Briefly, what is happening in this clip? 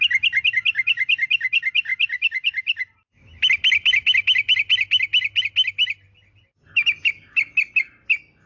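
Yellow-vented bulbul singing loudly.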